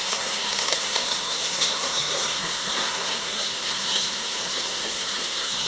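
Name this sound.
faucet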